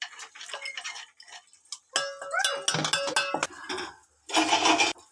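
Kitchen clatter of a spoon and steel dishes: a run of quick clinks and knocks, a louder rattling stretch in the middle, and a rough scraping burst near the end as chopped green chillies and coriander are handled and mixed into mashed potato.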